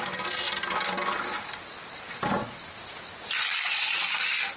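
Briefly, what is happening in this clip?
Handsaw cutting into wooden boards in quick, even back-and-forth strokes, in several runs broken by short pauses.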